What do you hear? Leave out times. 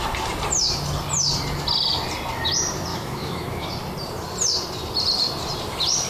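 Male common reed bunting singing.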